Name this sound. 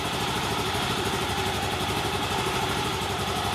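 scooter engine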